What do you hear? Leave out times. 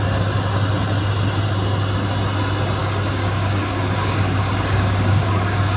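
Diesel engines of dump trucks and a road roller running steadily with a constant low hum.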